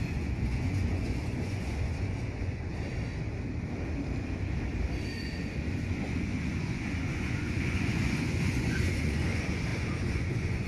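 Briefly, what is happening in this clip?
Freight cars rolling past close by, their wheels rumbling on the rails with a steady high squeal from the wheels.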